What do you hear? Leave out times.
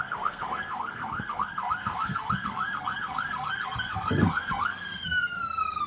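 Fire engine siren growing louder as the engine approaches.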